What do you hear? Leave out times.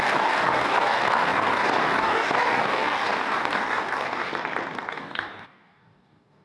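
Audience applauding.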